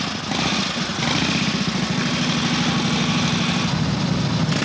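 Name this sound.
motorcycle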